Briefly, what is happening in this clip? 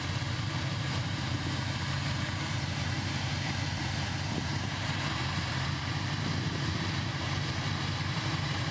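1985 Chevrolet Monte Carlo SS's V8 engine idling steadily.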